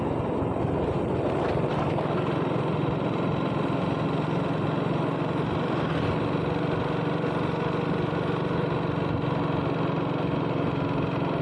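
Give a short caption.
Motorcycle engine running steadily at cruising speed, heard from the rider's seat with wind and road noise.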